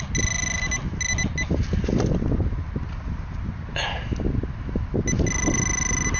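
A handheld metal-detecting pinpointer sounds a steady high alert tone for about two seconds as its probe is pushed into the soil over the buried target, and again for about a second a few seconds later. Between the tones, hands scrape and crumble clods of soil.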